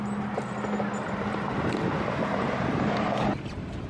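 Stroller wheels rolling over a concrete sidewalk, a steady rumble with rattling clicks that stops abruptly about three and a half seconds in.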